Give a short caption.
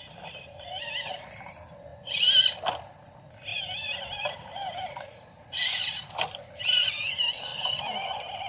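Axial SCX24 1/24-scale crawler's small electric motor and geartrain whining in short stop-start spurts, the pitch wavering with the throttle as it crawls over rock.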